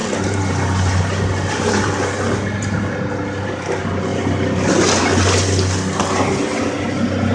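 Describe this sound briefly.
Boat engine running steadily at an even pitch while under way, with water rushing and splashing along the hulls.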